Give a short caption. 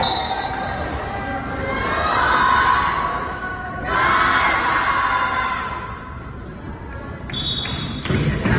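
Indoor volleyball rally: sharp strikes of the ball echoing in a gymnasium, with players' and spectators' voices calling and shouting throughout.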